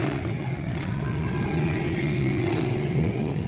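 A line of cruiser motorcycles riding slowly past one after another, their engines loud and steady.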